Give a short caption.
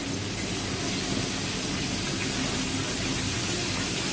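Fish frying in hot oil in a pan: a steady sizzle.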